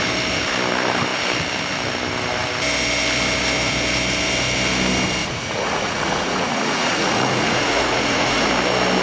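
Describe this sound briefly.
Electric RC helicopter's motor, gears and rotor running in flight, heard close up from the camera it carries: a steady high whine made of several tones over a rushing haze, its pitch shifting slightly a few times.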